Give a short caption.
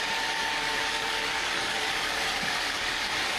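Band sawmill with a log carriage on rails running steadily, a constant machine drone with a steady hum.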